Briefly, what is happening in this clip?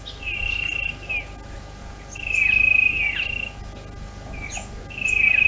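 Wild birds calling in bush.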